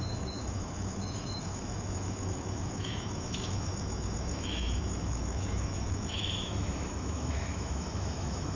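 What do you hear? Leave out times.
Night insects trilling: one steady, high-pitched shrill, with a few brief soft sounds scattered through it.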